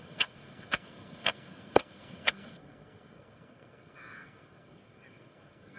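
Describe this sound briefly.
Heavy stone pestle pounding onions in a stone mortar.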